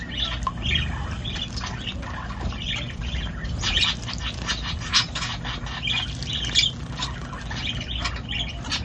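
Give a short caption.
A mixed aviary flock of small finches (society finches, Gouldian finches and owl finches among them) with small parakeets, chirping and calling without pause in many short, overlapping chirps.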